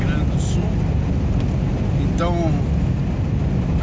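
Steady low drone of a heavy truck's engine and tyres heard from inside the cab while cruising on the highway.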